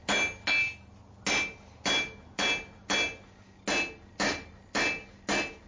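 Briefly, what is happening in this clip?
Blacksmith's hammer striking a hot 1 cm round steel bar on an anvil, drawing out a taper.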